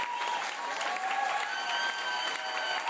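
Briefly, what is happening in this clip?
Concert audience applauding and cheering, breaking out at once and holding steady, with long high whoops rising and falling over the clapping.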